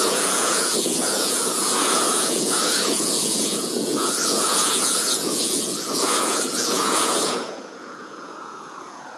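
Propane weed-burning torch (IdealGas 171725) burning with a steady roaring hiss, dipping briefly now and then. About three quarters of the way through it drops sharply to a much fainter hiss.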